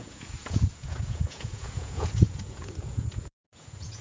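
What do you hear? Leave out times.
Zebu cattle shuffling about in a dirt corral.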